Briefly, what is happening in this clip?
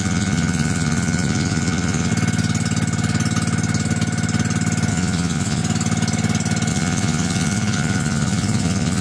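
Motorized outrigger boat (pumpboat) engine running steadily and loudly, heard from on board while under way.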